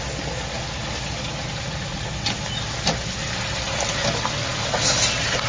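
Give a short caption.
Hino Profia's F17E V8 diesel engine running at low revs as the truck crawls through mud, growing louder as it comes closer.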